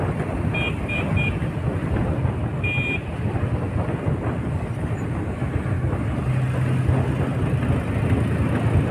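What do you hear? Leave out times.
Motorcycle engine running steadily under a rush of wind while riding along a road. A horn gives short beeps.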